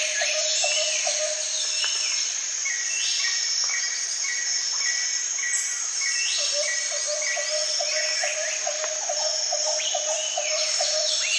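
Nature ambience of insects trilling steadily with birds calling over it: runs of quick repeated chirps and short sweeping calls now and then.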